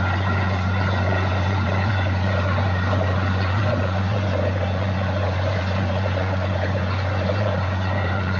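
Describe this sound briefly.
Borewell drilling rig and its air compressor running steadily and loudly, with a hiss and spatter of compressed air blowing water up out of the newly struck bore. The gush is the water yield being tested, about two inches of flow.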